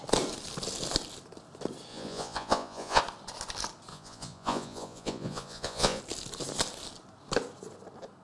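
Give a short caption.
Plastic wrapping and foil trading-card packs crinkling and tearing in irregular bursts as a sealed card box is opened and its packs are handled.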